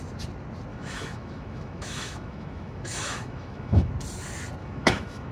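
A man breathing hard in short, forceful breaths about once a second while doing burpees with push-ups. A dull thud comes about three and a half seconds in and a sharp click or slap a second later, as his body and hands work against the concrete.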